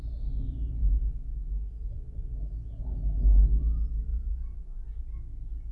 in the Forest Garden - tripod ladder
Strong winds ebb and flow through the Forest Garden caught in the Japanese tripod ladder, school children in the playground, Chaffinch, Blackbird and House Sparrows, vehicles rush past on the lane.
25 February 2022, 11:23